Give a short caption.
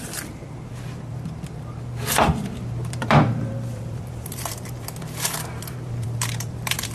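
Chef's knife chopping an onion on a plastic cutting board.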